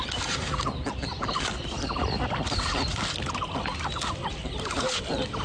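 Chickens clucking faintly in short repeated calls, with a few sharp clicks and taps.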